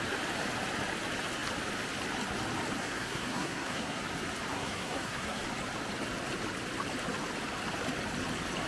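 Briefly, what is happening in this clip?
Muddy water from a rain-swollen creek rushing steadily out of a pipe through a small stone dam and splashing over rocks below.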